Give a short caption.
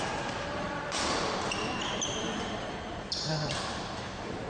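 Badminton doubles play on a hardwood gym court: sharp racket strikes on the shuttlecock and short, high sneaker squeaks on the floor.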